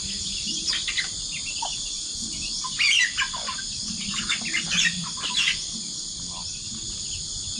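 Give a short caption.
Steady high-pitched insect chorus of crickets or cicadas.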